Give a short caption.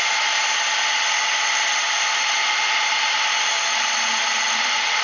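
Metal lathe running steadily while its tool takes a lengthwise cut along a cast aluminium bar: a steady machine whine with cutting hiss.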